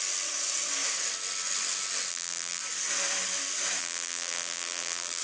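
Small electric model-aircraft motor spinning a wooden-block propeller at a steady speed: a constant whirring hum under a strong airy hiss from the spinning block.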